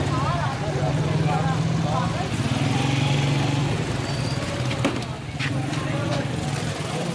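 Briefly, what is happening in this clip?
Busy street-market ambience: many people talking at once, with motorcycle engines running as bikes pass through the crowd.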